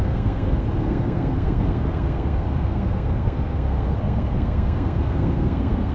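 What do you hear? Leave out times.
Motorcycle engine running at road speed under a steady rush of wind on the camera's microphone.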